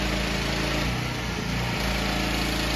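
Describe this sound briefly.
Small gas engine of a wheeled pressure washer running steadily.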